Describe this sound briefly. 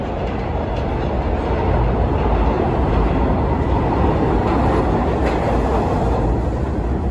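New York City Subway train pulling into the station and slowing to a stop, a loud rumble and clatter of wheels on rail that builds as it arrives.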